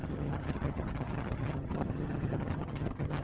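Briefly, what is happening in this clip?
Wind rushing over the helmet or bike camera's microphone on a Yamaha Ténéré 600 at road speed, with the motorcycle's single-cylinder engine running underneath. A steady, loud rumble without let-up.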